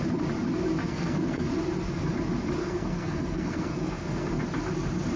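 Water-powered stone flour mill (panchakki) running: the turning millstone and the water that drives it make a steady low rumble.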